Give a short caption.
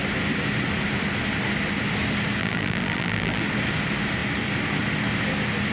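Steady cabin noise inside a Boeing 787-8 during pushback: an even rush of air with a constant low hum and a faint higher whine.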